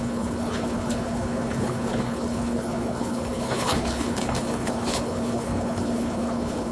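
Fingers picking apart steamed fish in its crinkly banana-leaf and foil wrapping, giving a short cluster of crackles and clicks about four seconds in, over a steady low hum.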